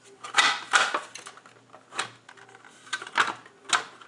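Hard plastic cover panel of an Elmo 16-CL 16mm projector clicking and knocking against the projector body as it is pressed into place by hand: a string of sharp clicks and taps, loudest around half a second in.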